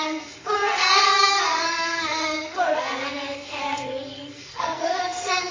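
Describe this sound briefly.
A group of schoolchildren singing a nasheed together through microphones, in sung phrases with short breaks between them.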